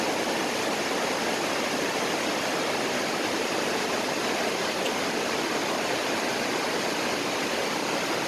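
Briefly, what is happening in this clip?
Steady rushing of a river's whitewater rapids.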